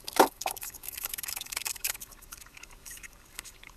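Scissors cutting folded printer paper: a sharp snip about half a second in and another just after, then crisp paper rustling and sliding for about a second, with small clicks of paper being handled.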